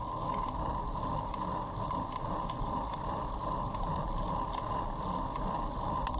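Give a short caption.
Steady wind and road rumble on a road-bike-mounted camera while riding in a group on a wet road.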